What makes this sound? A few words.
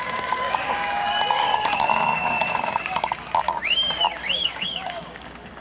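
crowd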